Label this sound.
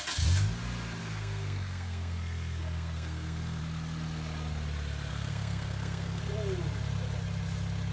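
car engine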